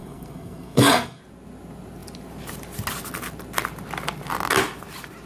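A single cough about a second in, followed by light scratching of a coloured pencil on paper.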